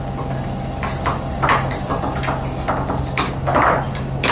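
Metal spoon scraping and clinking against a ceramic bowl in irregular strokes, stirring shrimp paste into water to dissolve it, over a steady low hum.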